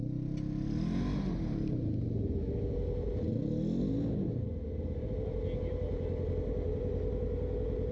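Polaris RZR side-by-side engine revving up and down several times in the first half as it works for momentum on a slick, rutted climb, bottoming out, then held at a steady pitch.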